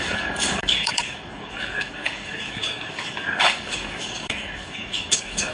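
Plastic lunch-box cutlery case snapping open with two sharp clicks about half a second in. Light clicks and plastic rustling follow as a metal spoon and fork are handled and lifted out.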